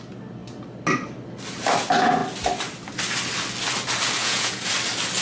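Clear plastic packaging bag crinkling and rustling as blender parts are pulled out and handled. It starts about one and a half seconds in, after one light click, and is loud and crackly.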